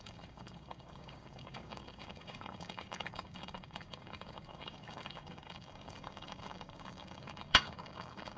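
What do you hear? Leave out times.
Pot of pechay and cabbage broth bubbling at a simmer, a dense crackle of small pops over a steady low hum, with a few sharp clicks of metal tongs against the pot.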